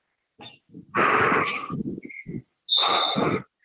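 A person breathing hard from exertion: two loud, noisy exhalations, one about a second in and one about three seconds in, with smaller breaths between.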